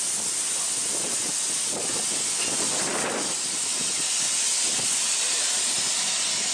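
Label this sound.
steam locomotive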